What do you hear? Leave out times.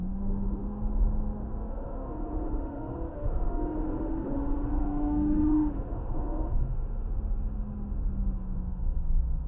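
Car engine heard from inside the cabin while lapping a race track: the engine note climbs in pitch under acceleration, breaks off at each lift or gear change and starts low again, several times over.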